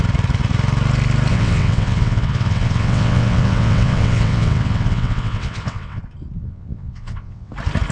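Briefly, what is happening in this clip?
Small single-cylinder gasoline engine of a pressure washer running steadily.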